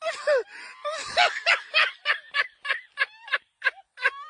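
Hysterical, cackling laughter from people close to the microphone: a quick run of high, breathy 'ha' bursts, about four a second.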